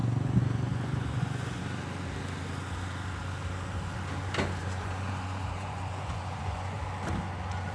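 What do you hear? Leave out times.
Diesel dump truck engines idling with a steady low hum.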